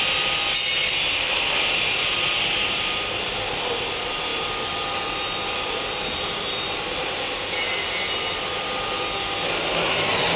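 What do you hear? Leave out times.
High-speed friction feeder conveyor running, its feed belts pulling pouch labels off the stack one at a time onto the conveyor belt. The sound is a steady, mostly high-pitched mechanical noise with faint steady tones.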